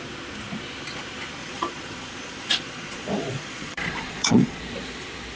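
Apples being taken from an aluminium bowl and set on a small metal plate: a few light clicks and taps, then one louder knock with a brief metallic ring about four seconds in.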